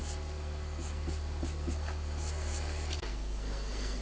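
Marker pen drawn across paper in a series of short scratchy strokes, about seven in all, as lines are underlined. A steady low electrical hum runs underneath.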